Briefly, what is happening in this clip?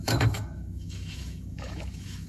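A hooked redfish being landed with a net beside a small boat.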